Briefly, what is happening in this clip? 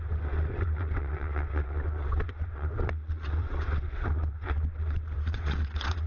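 Sea water rushing and splashing against a surfboard, heard muffled through a GoPro Hero 3's waterproof housing over a deep, constant rumble.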